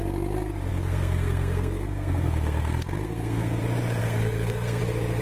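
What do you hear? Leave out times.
Toyota Land Cruiser engine revving up and down under load as the truck crawls through deep muddy ditch ruts, its note rising and falling again and again. The sound breaks off briefly a few times.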